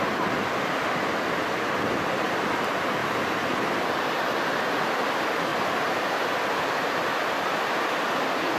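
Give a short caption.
Ocean surf breaking on a sandy beach, a steady wash of waves.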